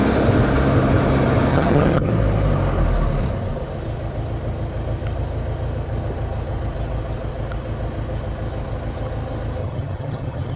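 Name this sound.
forklift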